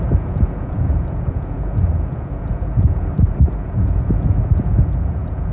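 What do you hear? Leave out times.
Strong storm wind gusting against a car and the microphone, a low rumble with irregular thumps and buffets, over torrential rain hissing on the windshield.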